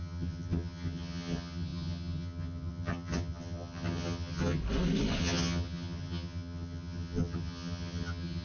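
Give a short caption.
Steady low rumble of a boat engine on a canal.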